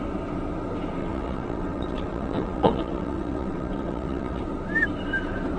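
Steady low rumble of a car's engine and road noise heard from inside the cabin through a dashcam, with a single sharp knock about three seconds in and a brief faint squeak near five seconds.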